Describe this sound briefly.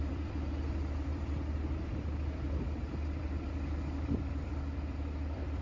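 Scania P380 truck's diesel engine idling steadily with a deep, even rumble.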